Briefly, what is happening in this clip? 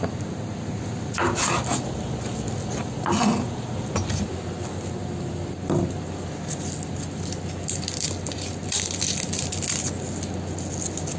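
A kitchen knife cuts onion on a wooden cutting board.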